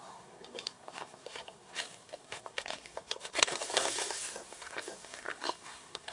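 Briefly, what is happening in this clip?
Paper sack of dry mineral filler crinkling and rustling as the powder is poured from it into a plastic bucket.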